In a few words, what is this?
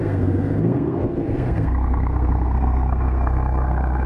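car engine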